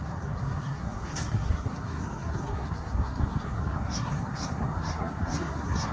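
Outdoor ambience: a steady low rumble of wind on the microphone, with a bird chirping over and over in short, separate notes, more often in the second half.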